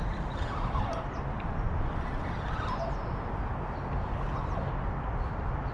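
A few faint, short bird chirps over a steady low rumbling noise.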